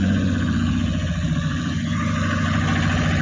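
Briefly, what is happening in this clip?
Insects chirping steadily.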